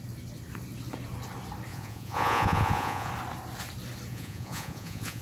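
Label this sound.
breath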